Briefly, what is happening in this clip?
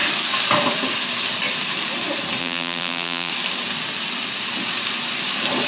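Shredded cabbage and carrot sizzling in a frying pan as they are stir-fried with chopsticks and a spatula.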